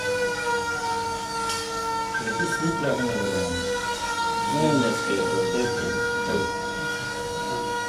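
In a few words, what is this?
tone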